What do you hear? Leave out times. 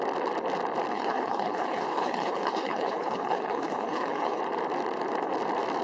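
A steady, unchanging engine-like drone.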